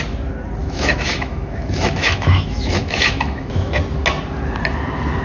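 Kitchen knife chopping spinach and green chillies on a cutting board: irregular taps of the blade against the board, a few a second.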